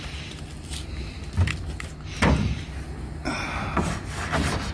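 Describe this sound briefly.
Pressure-treated pine boards handled in the stake-side slots of a pickup bed: wood rubbing and scraping on wood, with a few knocks.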